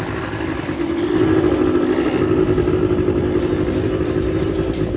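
Quad bike (ATV) engine running close by, getting a little louder about a second in.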